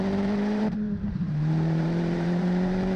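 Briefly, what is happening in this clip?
Opel Corsa OPC's turbocharged 1.6-litre four-cylinder, with an aftermarket downpipe on an otherwise stock exhaust, heard from inside the cabin while driving.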